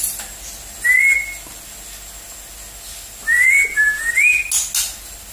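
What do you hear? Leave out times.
White-rumped shama (murai batu) giving short, upward-slurred whistled calls.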